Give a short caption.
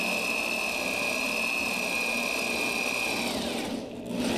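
Corded electric drill with a spade bit boring baluster holes into the painted wooden cap of a knee wall.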